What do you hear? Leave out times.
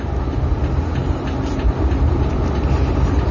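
Steady low background rumble.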